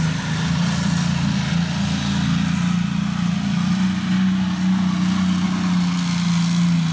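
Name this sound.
tractor engine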